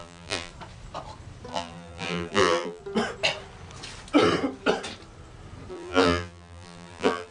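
A person coughing repeatedly, short harsh coughs with throat clearing, a cluster of them about halfway through.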